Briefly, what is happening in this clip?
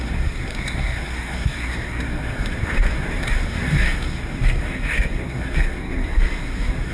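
A sportfishing boat's diesel engines running steadily under a rush of water along the hull, with scattered short thumps against the microphone.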